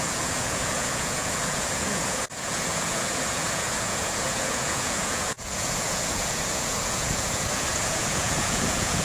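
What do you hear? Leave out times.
Fountain jets spraying and splashing into a pool: a steady, loud rush of water.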